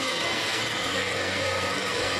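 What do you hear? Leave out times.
Motor-driven grinding machinery running steadily, a continuous whirring hiss over a low hum, as glass bottle blanks are ground.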